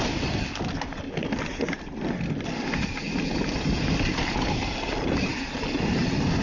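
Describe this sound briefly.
Yeti SB5 full-suspension mountain bike descending a rough dirt singletrack.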